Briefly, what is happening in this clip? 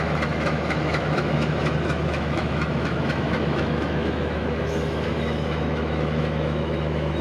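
WDG3A ALCo diesel locomotive's 16-cylinder engine pulling a passenger train away from a station, a steady low drone that grows louder as it draws near, over the rumble and clatter of the coaches on the rails.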